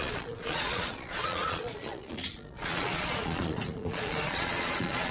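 Ratchet wrench clicking in repeated strokes as bolts are tightened while assembling a dining chair.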